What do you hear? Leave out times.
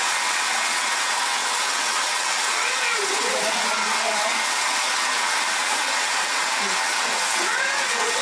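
Handheld hair dryer blowing hot air steadily onto crayons glued to a canvas, melting them, with voices breaking in now and then.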